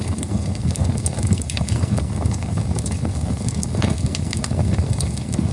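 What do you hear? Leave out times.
Wood fire burning in a fireplace: a steady low rumble of flames with frequent sharp crackles and pops.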